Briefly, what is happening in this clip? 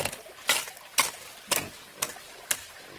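A faint steady trickle of water.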